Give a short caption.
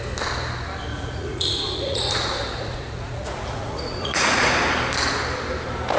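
A jai alai pelota cracking against the walls and floor of the court during a rally.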